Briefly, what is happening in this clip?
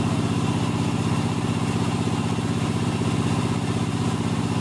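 Large band sawmill running steadily as its band blade cuts lengthwise through a big log: a steady machine hum from the mill's drive under the hiss of the blade in the wood.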